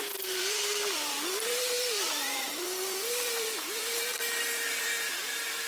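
Howling wind, a single hollow tone that slides up and down in slow swells. A few light knocks come through, near the start and again about four seconds in.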